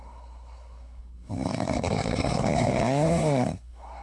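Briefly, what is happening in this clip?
French bulldog snoring in its sleep.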